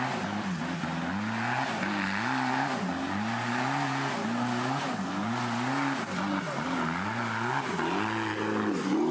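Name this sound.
4x4 vehicle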